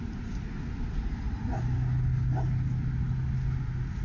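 A dog barking a few short times, with a steady low engine hum setting in about two seconds in.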